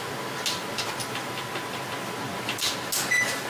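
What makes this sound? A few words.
microwave keypad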